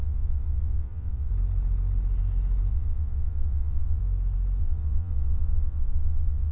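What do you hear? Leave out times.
Heavy truck's diesel engine idling steadily with a low, even rumble.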